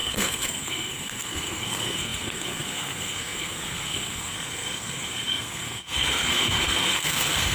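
Steady high-pitched insect buzz from the surrounding vegetation, with a sharp click near the start and a few light knocks from work at the dug hole. The sound drops out briefly a little after five and a half seconds in, then returns with a low rumble of wind on the microphone.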